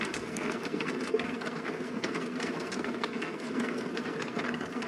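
Automatic mahjong table running its shuffler under the playing surface: a steady mechanical rattle dense with small clicks of tiles churning, with the odd tile set down on the table.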